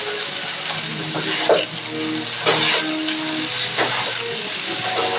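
Shredded vegetables sizzling as they are stir-fried in a pan, with the stirring utensil scraping and knocking against the pan about three times.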